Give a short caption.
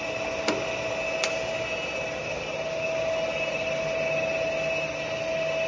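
Heavy-duty lathe's headstock drive running with a steady hum and whine.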